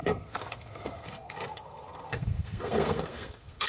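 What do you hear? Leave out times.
Intermittent bursts of metallic scraping and rattling with a few sharp knocks, from hand work fitting a steel transmission cross member under a pickup.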